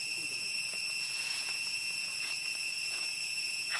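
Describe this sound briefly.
Insects droning steadily at one high pitch.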